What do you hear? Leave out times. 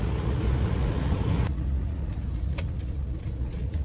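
In-cab noise of a van driving: steady engine and road rumble with tyre hiss at motorway speed.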